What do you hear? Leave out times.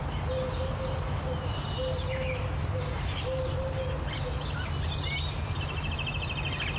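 Birds chirping and calling over a steady low rumble of background noise.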